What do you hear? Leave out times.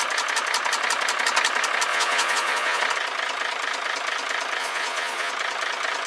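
Hino J08C inline-six diesel truck engine idling with a rapid, even knocking. The knock comes from the No. 1 cylinder, where the top of the piston has broken.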